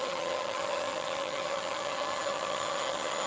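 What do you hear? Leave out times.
DCA mini dustless table saw with a 4-inch blade running at full speed, a loud steady whine over the noise of the blade cutting along a pine board to trim its uneven edge straight.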